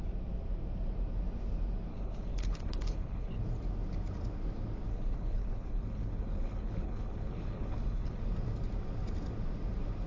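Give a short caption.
Car driving on a wet road, heard from inside the cabin: a steady low rumble of tyres and engine, with a few faint ticks.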